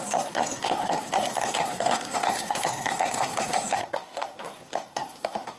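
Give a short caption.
Hooves of a pair of carriage horses clip-clopping on a tarmac road, a fast, steady rhythm of sharp knocks.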